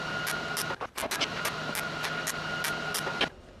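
MIG welding arc laying tack welds on a steel frame: a steady frying hiss with irregular crackles. It breaks off briefly about a second in, then runs again until shortly before the end.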